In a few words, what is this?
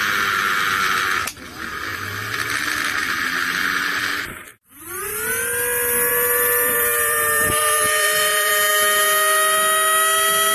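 electric motor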